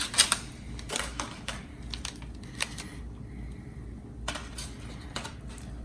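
Scattered light clicks and crinkles from a knife and fork working slices of smoked bologna on aluminium foil over a cutting board.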